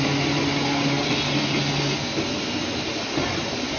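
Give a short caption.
CNC oscillating-knife cutting machine working a thick polyester fibre felt board.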